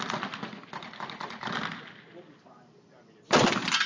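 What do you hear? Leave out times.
Gunshots.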